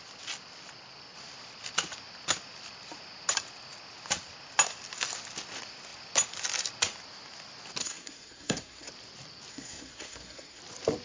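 Hatchet chopping the small branch stubs off a standing pine pole: a string of sharp, irregular chops, about one or two a second, with a quick flurry of short cuts about six seconds in.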